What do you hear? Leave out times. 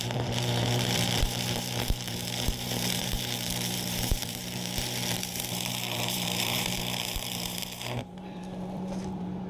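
Stick welding a steel chain hook onto a skid steer bucket.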